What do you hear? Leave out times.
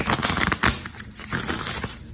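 A deck of tarot cards being handled and shuffled in the hands, the cards rustling and rubbing in two spells of bursts.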